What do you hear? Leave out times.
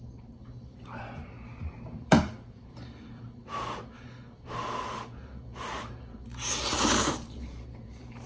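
A person slurping and chewing instant ramen noodles in spicy broth.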